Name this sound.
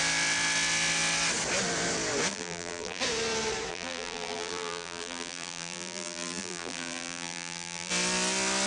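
car engine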